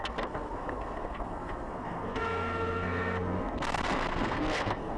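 Car driving on a highway, heard through a dash camera's microphone: steady road and engine noise. A steady pitched tone runs for about a second around the middle, and a louder rush of noise follows for about a second just before the end.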